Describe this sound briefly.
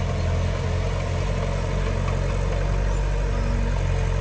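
Heavy diesel engine of earthmoving machinery running steadily at a low, even pitch.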